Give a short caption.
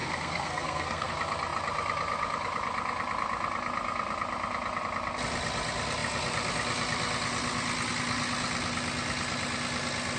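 Scania R truck's diesel engine idling steadily, heard close up in the open engine bay.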